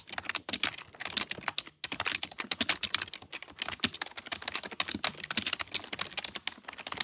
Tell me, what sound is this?
Sound effects > Objects / House appliances
CMPTKey Cinematis RandomFoleyVol5 Peripherals Keyboard Generic Typing Fast
Urgent, percussive, rapid typing with a crisp mechanical attack. This is one of the several freebies from my Random Foley | Vol.5 | Peripherals | Freebie pack.
clicky, fast, foley, keyboard, mechanical, percussive, peripheral, rhythmic, typing, urgent